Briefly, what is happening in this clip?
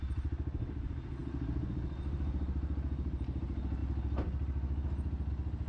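Buccaneer 125 motorcycle engine running steadily, a close, even pulse of firing strokes.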